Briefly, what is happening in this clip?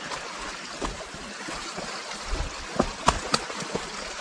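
Footsteps on a rainforest walking track, a steady run of short scuffs and crunches, over the constant rush of a nearby stream.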